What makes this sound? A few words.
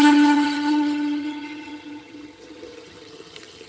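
panpipes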